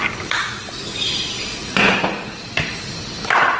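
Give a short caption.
Hot coffee poured from a moka pot into a glass of ice cubes.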